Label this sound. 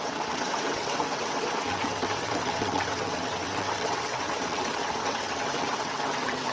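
stream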